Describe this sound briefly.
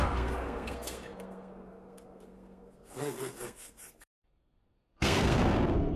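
A small civilian cannon firing 12-gauge (12/70) shells, set off by lanyard.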